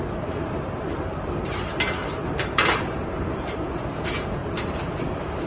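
Coiled wire mesh spiral-forming machine running with a steady mechanical noise. Sharp metallic clicks and rattles come several times, loudest a little after two and a half seconds in, as the formed wire spiral is handled on the sheet-metal table.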